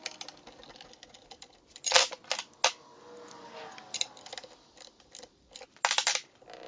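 Socket ratchet clicking in a few short runs as it tightens a bolt and nylock nut through the exhaust pipe's mounting bracket and bushing. The clicks are sharp and fairly quiet, with the loudest runs about one and a half, two and a half and five and a half seconds in.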